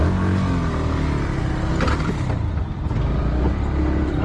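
Motorcycle engine running as the bike moves off along a dirt track. Its pitch falls over the first second or so, then holds steady.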